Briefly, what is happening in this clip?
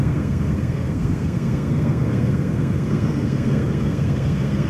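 Tracked T-16 carrier's engine running steadily as it drives.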